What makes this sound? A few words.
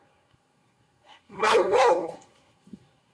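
dog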